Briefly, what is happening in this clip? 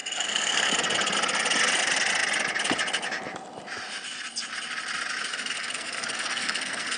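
Two live-steam garden-scale locomotives working hard, hissing steam with rapid, even exhaust beats as they push a snowplow through snow.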